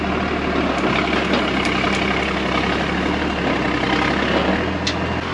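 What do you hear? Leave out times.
Heavy truck engine running as the truck drives slowly through brush.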